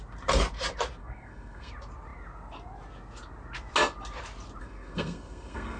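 A cardboard box set down on a shelf with a knock about half a second in, followed by a couple of lighter knocks and, about four seconds in, a sharp click, over faint room tone.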